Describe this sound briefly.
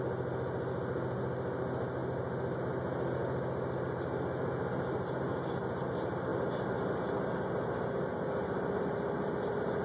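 Diesel engine of an 18-wheeler semi-truck running steadily at highway speed, heard inside the cab as a constant drone mixed with road noise.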